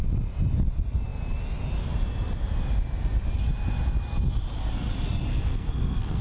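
Electric motor and propeller of an FMS Pitts 1400mm RC biplane whining faintly, its pitch sliding up and down as it comes in low over the runway, under a heavy wind rumble on the microphone. Near the end a louder rushing noise sets in.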